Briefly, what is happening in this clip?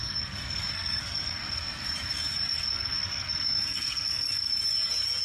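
A passenger train's coaches rumbling along the rails.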